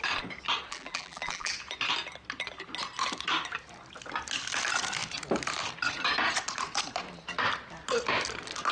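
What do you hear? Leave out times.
Knives and forks clinking and scraping on china plates as several people eat at a dinner table: many small, irregular clinks that come thicker in a few spells.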